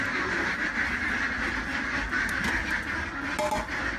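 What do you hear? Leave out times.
Steady, continuous animal calling in the background.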